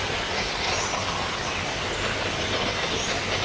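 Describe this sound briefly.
Steady hiss of gas torch flames heating glass for crystal headlight lenses in their moulds.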